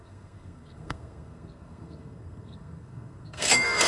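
A putter striking a golf ball: one light, sharp click about a second in. Near the end a loud rush of breathy noise sets in.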